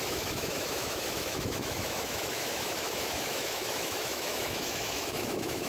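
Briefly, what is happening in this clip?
Steady roar of a waterfall pouring onto rocks and the white-water stream rushing below it, with brief louder surges a few times.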